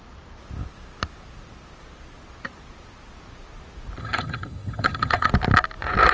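Handling noise close to the microphone: a few faint isolated clicks, then from about four seconds in a rapid run of knocks and rattles, loudest near the end.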